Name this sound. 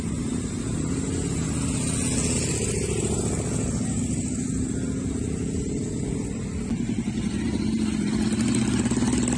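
motorcycle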